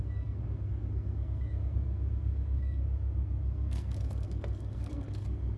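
Steady low rumble throughout, with three faint short beeps in the first three seconds, then rustling and clicks of a multimeter's test leads being handled about four seconds in.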